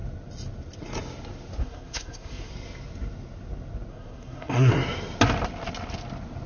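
Mouth sounds of a person tasting a drink: a few soft clicks and lip smacks, and a short closed-mouth hum about four and a half seconds in, over a low car-cabin rumble.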